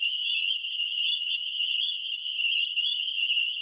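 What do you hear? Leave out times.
Chorus of spring peepers: many frogs giving short, high, rising peeps that overlap into a continuous shrill din.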